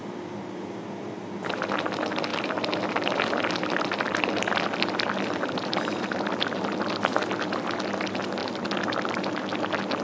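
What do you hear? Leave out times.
Metal spoon clinking against a steel mixing bowl in two short bursts while fried fish is tossed with scallions and chili, over a steady kitchen hum. After a brief quieter stretch, a hotpot of mullet rice-noodle soup bubbles and crackles at a boil on a portable gas stove.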